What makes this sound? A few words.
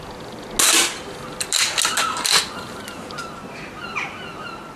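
air rifle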